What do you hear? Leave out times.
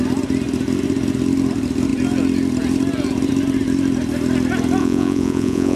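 An engine running steadily at one pitch, not revving, with faint crowd voices over it.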